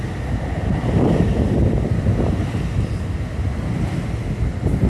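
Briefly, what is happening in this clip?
NJ Transit Multilevel passenger cars rolling slowly past close by: a steady rumble of wheels on rail with repeated clicks as the wheels cross rail joints.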